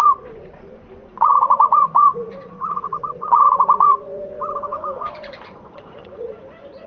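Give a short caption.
Zebra dove (perkutut) cooing.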